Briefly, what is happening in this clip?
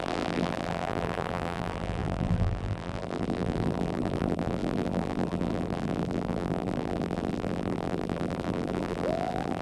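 Shallow ocean surf washing and breaking around waders' legs, with wind buffeting the camera's microphone.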